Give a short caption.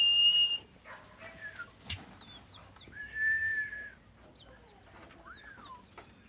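Tom turkeys gobbling.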